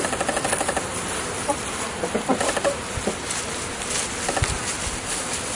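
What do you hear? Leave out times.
Domestic chickens clucking in short, scattered calls over a steady high hiss.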